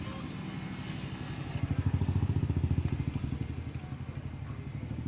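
A small motor vehicle's engine running close by with a fast, even pulse, louder from about one and a half seconds in and easing off again. Near the end comes a single sharp knock of a cleaver striking the wooden chopping block.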